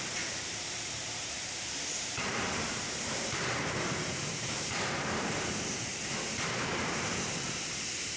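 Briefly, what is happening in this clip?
A 5-tonne fully hydraulic closed-die forging hammer striking a hot workpiece in the die.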